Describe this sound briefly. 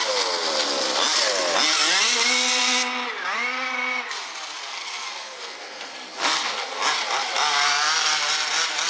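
MCD Evo3 Ultimate RC buggy's 30.5cc reed-valve two-stroke petrol engine revving up and down over and over as the buggy is driven.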